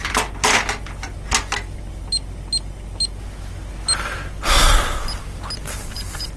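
Card payment terminal in use: a few clicks, then a series of short high beeps as its keys are pressed, a brief scraping rustle about four and a half seconds in, and more key beeps after it.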